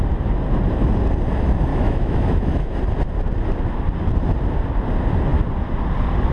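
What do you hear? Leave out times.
Wind rushing over the microphone of an action camera mounted on a moving vehicle, mixed with road and engine noise: a steady low rush with no changes.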